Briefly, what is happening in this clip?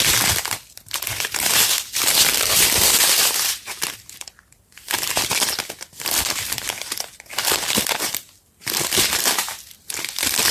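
Clear plastic sachets of round diamond-painting drills crinkling as they are handled and turned over, in irregular bursts with short pauses between them.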